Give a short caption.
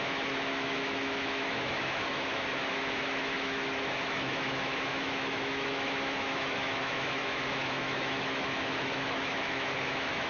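Electric motor and propeller of an Easy Pigeon model plane, heard from on board, running at steady full throttle with a constant hum under a loud rush of propeller wash and air.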